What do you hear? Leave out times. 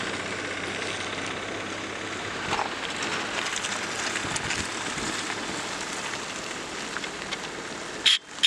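Steady road and wind noise of a car driving on a rough dirt track.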